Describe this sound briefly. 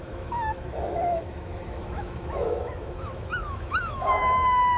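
Pinscher puppy crying loudly, a distress cry at missing its mother.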